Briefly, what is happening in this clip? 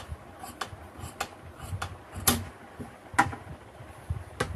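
Large tailor's scissors cutting through fabric: irregular crisp snips as the blades close, several with a brief metallic ring.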